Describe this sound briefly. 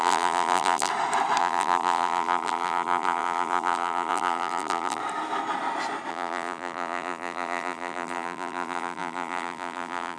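Sound-equipped model B&O 0-10-0 steam locomotive running, the simulated steam locomotive sound from its TCS WOW Sound decoder playing through the model's onboard speaker.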